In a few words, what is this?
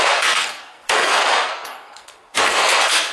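pistol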